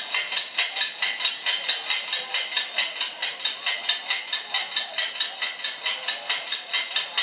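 Steady, rhythmic metallic clinking, about four sharp strikes a second, each with a high ringing tone.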